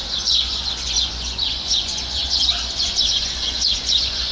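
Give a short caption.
A dense, unbroken chorus of high chirping birds, with a few lower calls sliding in pitch now and then.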